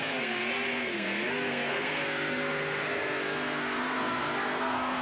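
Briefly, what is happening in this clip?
Multi-engine modified pulling tractor's supercharged engines running hard under load, the pitch wavering up and down.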